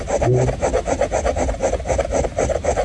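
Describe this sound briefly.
Ballpoint pen crosshatching on paper: a faint, rapid run of short scratchy strokes, with a few louder, longer scratches scattered through.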